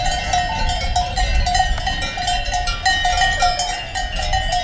Pizol, Switzerland, Five Lakes Hiking Tour
Hiking in Switzerland, 2300 m altitude, trying to catch the last cable car which should take us back to the valley.... Five Lakes Hiking Route, Pizol, August 2009.
7 August 2009, ~16:00